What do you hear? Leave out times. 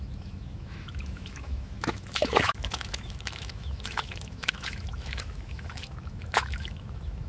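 Hands sloshing and splashing in shallow muddy water while groping for fish, in irregular bursts of splashes.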